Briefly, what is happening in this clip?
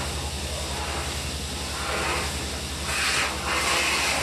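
Industrial vacuum hose sucking up spent abrasive blasting sand.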